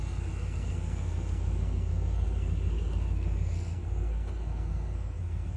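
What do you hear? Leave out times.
The car's 350 V8 with dual exhaust idling steadily, a low even rumble.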